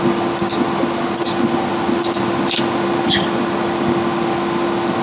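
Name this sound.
computer mouse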